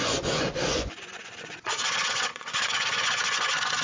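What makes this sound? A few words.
sandpaper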